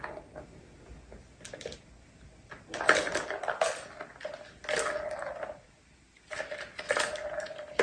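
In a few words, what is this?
cat toy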